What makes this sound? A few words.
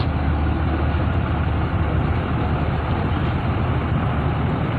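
truck engine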